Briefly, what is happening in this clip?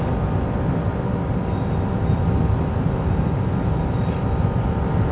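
Ship's engines and machinery droning steadily: a hum of several steady tones over a low rumble.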